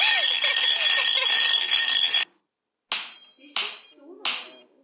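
Short rising-and-falling baby coos and giggles over a steady high-pitched background, which cuts off sharply about two and a half seconds in. After a brief silence come sharp slaps at an even pace, about one every two-thirds of a second, four in all.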